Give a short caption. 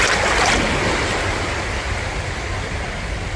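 Small, soft Black Sea waves lapping and breaking at the water's edge.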